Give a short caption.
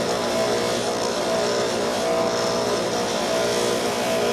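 Electric bench polishing motor running steadily with a stitched cloth buffing wheel, a silver piece held against the wheel to polish it. It makes a steady hum and whine, with a hiss on top that shifts now and then.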